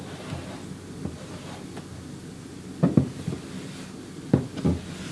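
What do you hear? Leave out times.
Hands pressing and rubbing wet paint protection film onto a McLaren 12C's body panel: scattered soft knocks and rubbing.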